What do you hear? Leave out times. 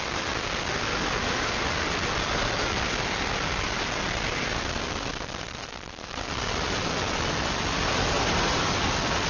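Dozens of video soundtracks layered on top of one another and sped up, blended into a loud, distorted wall of hiss-like noise with no distinct voice or tune.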